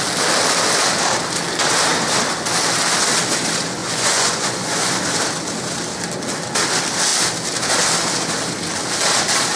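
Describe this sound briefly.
Clear plastic packaging crinkling and rustling in irregular bursts as it is torn open and a hockey jersey is pulled out of it.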